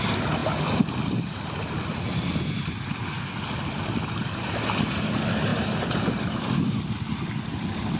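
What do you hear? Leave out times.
Wind buffeting the microphone over choppy sea water, with a steady rushing noise that is heaviest in the low end.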